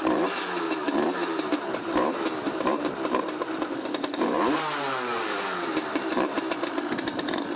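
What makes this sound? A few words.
moped engine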